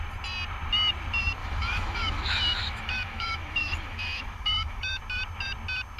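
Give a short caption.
Wind buffeting a paraglider's camera.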